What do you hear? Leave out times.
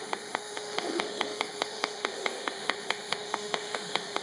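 Industrial cutting machine running over a slatted cutting bed.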